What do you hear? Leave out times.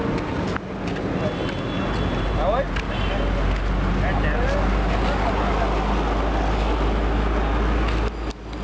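Road traffic noise with several short car horn toots over a steady low rumble, with voices in the background; the sound breaks off abruptly a few times.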